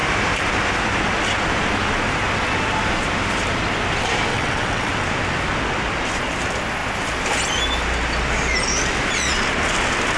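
Steady street traffic noise, with a low engine rumble that swells about seven seconds in and again near the end.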